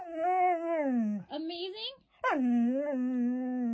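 Husky 'talking': one drawn-out call that slides down in pitch over about a second and a half, then, after a short pause, a second longer call that drops quickly and then holds a steady pitch.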